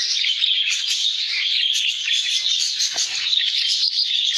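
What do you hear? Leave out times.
Many budgerigars chattering and chirping together in a continuous, dense warble of high chirps and short twittering notes.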